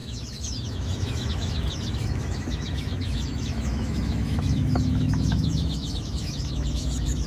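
A crate full of cinereous tits (gelatik batu) chirping all at once: a dense, unbroken chatter of short high chirps over a low rumble.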